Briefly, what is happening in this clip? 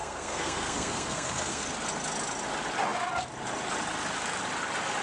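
1959 Mack B61T's Thermodyne inline-six diesel starting from cold and running, after two years of sitting.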